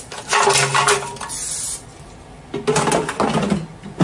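An aerosol olive-oil cooking spray hissing in short bursts over potatoes in an air-fryer basket. It is followed by knocking and clattering, with a couple of sharp clicks near the end, as the basket is pushed into the air fryer.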